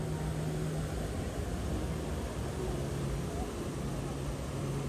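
Steady rushing of falling water from a garden water feature, with a nasheed's long held low vocal notes over it, stepping to a new pitch every second or so.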